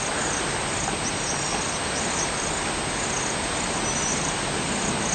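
Insects chirping in a steady rhythm, about two short high chirps a second, with a thin steady high whine, over an even outdoor hiss.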